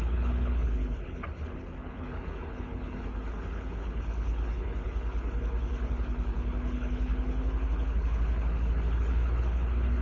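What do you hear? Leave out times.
Semi-truck tractor's diesel engine pulling a loaded float trailer, heard from inside the cab.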